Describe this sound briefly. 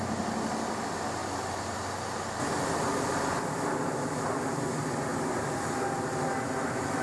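Diesel trains at a station.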